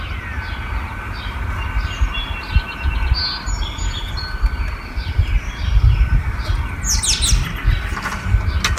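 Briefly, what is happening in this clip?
Birds chirping in the background, with scattered light knocks and clinks from metal kettle-grill parts being handled as a leg is fitted into the bowl. A low rumble runs underneath.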